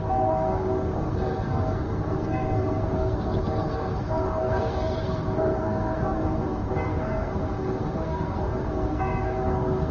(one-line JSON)
{"title": "Stanz bei Landeck, Stanz bei Landeck, Österreich - Burg Schrofenstein", "date": "2019-06-07 10:35:00", "description": "Glockenläuten; Schritte im Kies; Vogelstimmen.", "latitude": "47.16", "longitude": "10.56", "altitude": "1110", "timezone": "Europe/Vienna"}